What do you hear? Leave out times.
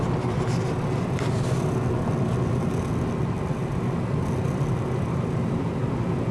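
Car driving, heard from inside the cabin: a steady low drone of engine and tyre noise.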